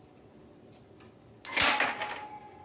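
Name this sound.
toy ring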